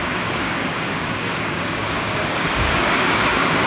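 Strong thunderstorm wind rushing steadily, louder for the last second or so.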